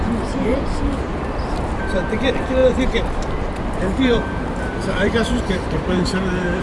bilbao uribitarte pier
the pier of Uribitarte near the river and in front of the town hall
Biscay, Spain